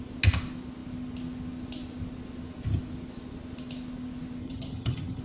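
Computer mouse clicking several times at uneven intervals as edges are picked one by one, over a faint steady hum.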